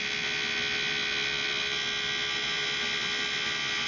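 Vintage Cincinnati tool and cutter grinder running a 6-inch diamond parting wheel at 4500 rpm while it saws through thick carbide: a steady high-pitched whine made of several steady tones, unchanging in level.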